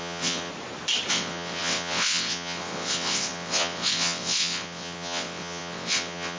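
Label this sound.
hand tools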